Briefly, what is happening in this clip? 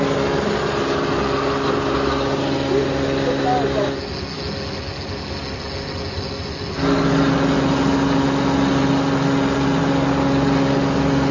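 Electric-motor-driven rice huller running steadily with a constant hum while paddy grain feeds through it and is husked into rice.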